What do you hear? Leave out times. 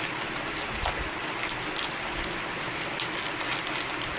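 Bubble wrap rustling and crinkling as wrapped ink bottles are handled.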